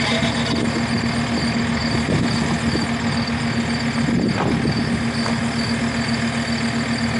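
JCB skid steer's diesel engine idling steadily in the distance, a constant low hum. A single knock with a short clatter sounds about halfway through.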